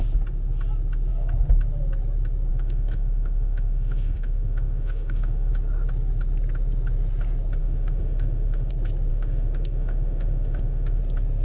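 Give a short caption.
Car engine idling with a steady low rumble while the indicator ticks at an even pace.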